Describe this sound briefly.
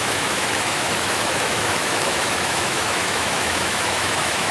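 Steady rain falling on a puddle and wet ground, an even, unbroken hiss with no single drops standing out.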